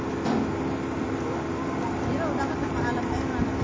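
Indistinct background voices of people talking, over a steady mechanical hum and general noise.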